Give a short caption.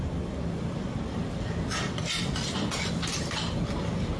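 Metal kitchenware and dishes clinking and clattering in three spells of sharp clinks with short pauses between them, over a steady low hum.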